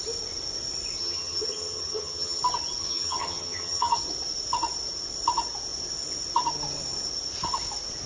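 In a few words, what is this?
coucal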